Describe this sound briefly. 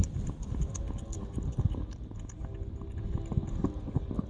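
Chihuahua mother licking her newborn puppy: a quiet run of irregular wet smacking and clicking from her tongue and mouth.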